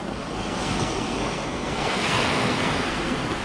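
Surf washing onto a shore: a steady hiss of waves that swells to a peak about halfway through and then eases off.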